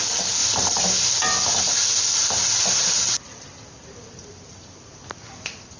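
Browned onions with ginger and garlic sizzling in hot oil in an aluminium pot, stirred with a spatula that scrapes against the pot. The sizzle cuts off suddenly a little past halfway, leaving a quiet room with two light clicks near the end.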